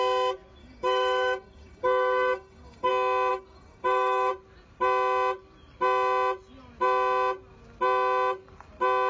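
A 2005 Infiniti G35's car alarm blaring its two-note horn in steady blasts, about one a second, ten in all. The alarm system is faulty and won't stop sounding.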